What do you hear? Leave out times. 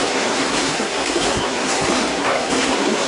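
Fast-flowing mountain river rushing steadily over its bed, with a few short clicks scattered through it.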